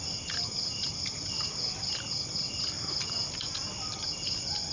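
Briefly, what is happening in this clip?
Steady chorus of night insects.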